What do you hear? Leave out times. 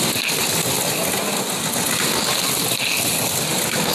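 Four HO-scale slot cars lapping an oval track at about half throttle: the steady buzzing whir of their small electric motors and the rattling clatter of the cars in the slots.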